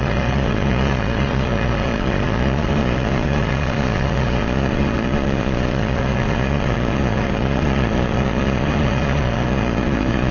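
ATV engine running steadily, loud and even in pitch, with no revving.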